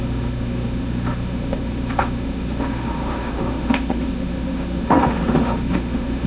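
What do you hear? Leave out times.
Steady low electrical hum.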